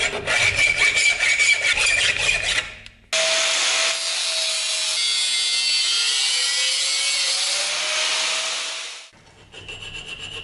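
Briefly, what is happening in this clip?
Steel threaded rod in a bench vise being worked with hand tools, in runs of quick scraping strokes, alternating with two long stretches of a power tool running steadily.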